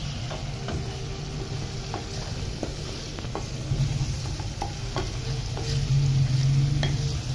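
Chicken pieces frying in oil and spices in a metal frying pan, sizzling steadily, while a wooden spatula stirs them, knocking and scraping against the pan about once or twice a second. The sound drops out briefly just before the end.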